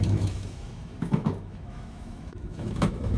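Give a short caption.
Low steady rumble of a moving vehicle, with three short sharp knocks or clicks.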